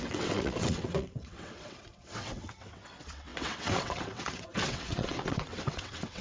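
Belongings being rummaged and handled in a box: plastic bags and packaging rustling, with irregular knocks and clicks as objects are moved. A sharp knock about four seconds in is the loudest sound.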